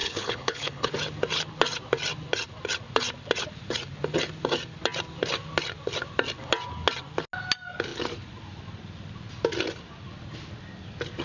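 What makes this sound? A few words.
wok stirring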